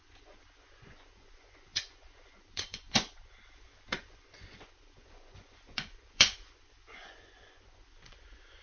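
Sharp metallic clinks and knocks of a steel socket, extension and breaker bar being fitted onto a large crankcase bolt. There are about eight separate hits, the loudest about six seconds in.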